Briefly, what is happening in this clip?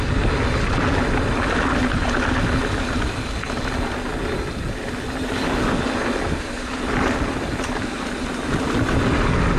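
Wind rushing over an action camera's microphone, mixed with mountain bike tyres rolling fast over a dirt flow trail. It is a loud, steady rush with a few short dips.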